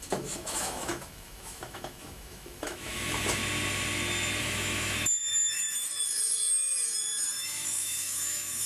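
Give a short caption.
A few light knocks of handling.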